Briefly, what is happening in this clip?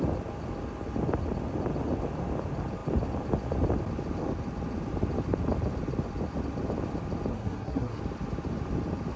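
Steady, loud mechanical running noise, like engines or fans, with a faint constant hum and no distinct knocks or changes.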